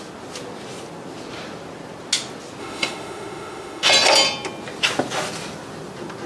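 Metal hand tools clinking: two light clicks, then a short ringing metallic clatter about three and a half seconds in, followed by a few more clinks.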